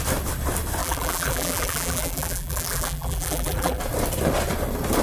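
A crumpled paper food wrapper crinkling and rustling in a hand, a run of small irregular crackles.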